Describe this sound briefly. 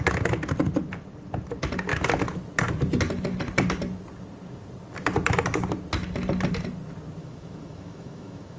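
Mechanical keyboard typing.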